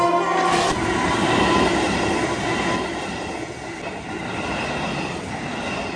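An electric commuter train passing close by at a street level crossing: a loud rush of wheels on rails that sets in suddenly about a second in and slowly eases off.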